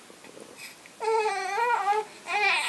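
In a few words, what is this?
baby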